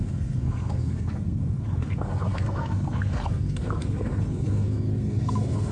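Monopotassium phosphate fertilizer being scooped from its bag and tipped into a plastic bucket: soft rustling of the bag and granules with light scattered clicks, and a couple of sharper clicks near the end. A steady low motor hum runs underneath, with a few short high chirps.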